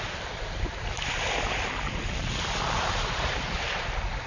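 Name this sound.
sea waves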